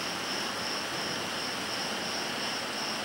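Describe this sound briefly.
Black Cat Extra Large California Candle, a stick firework fountain, burning with a steady rushing hiss.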